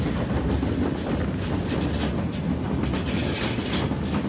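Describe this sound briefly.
Passenger train running, heard from aboard a carriage: a steady loud rumble with the wheels clattering over the rail joints.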